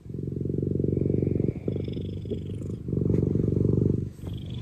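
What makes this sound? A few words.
cat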